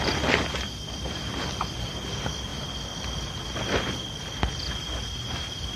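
Insects calling in a steady high trill, over rustling of nylon tent fabric being handled. The loudest rustles come about half a second in and about three and a half seconds in, and there is a sharp click about four and a half seconds in.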